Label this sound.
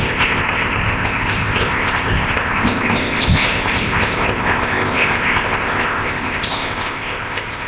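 applause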